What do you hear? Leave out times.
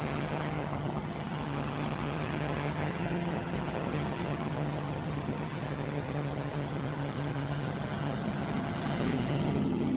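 Road traffic going by in waves.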